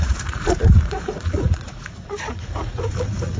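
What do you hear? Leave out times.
Backyard hens clucking in short low calls.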